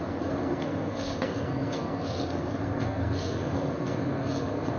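Milk simmering in a nonstick pan, with faint soft scrapes and one small click about one and a half seconds in as sugar is spooned in.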